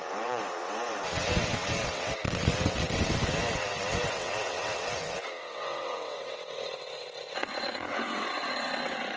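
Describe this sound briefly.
Old two-stroke chainsaw running while ripping hard marsawa batu timber lengthwise into beams.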